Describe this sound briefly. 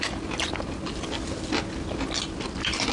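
Close-up chewing and biting of food by two people eating with their hands: irregular crunches and mouth clicks, over a faint steady hum.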